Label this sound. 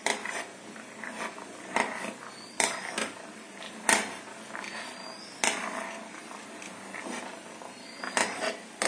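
spoon and pan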